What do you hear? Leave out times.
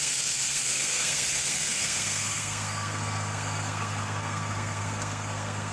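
Concrete-cutting equipment running steadily.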